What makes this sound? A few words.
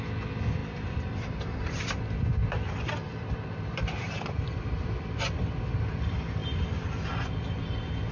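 trowel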